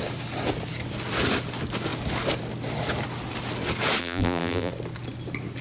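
Hands rummaging in a cardboard shipping box of VHS tapes: scattered rustling and light knocks of cases and packing. A louder rustle ends in a knock about four seconds in, over a low steady hum.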